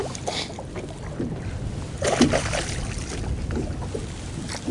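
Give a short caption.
Water lapping against a small boat's hull with wind on the microphone, broken by a few short splashes and knocks as a hooked fish is brought to the side and grabbed from the water.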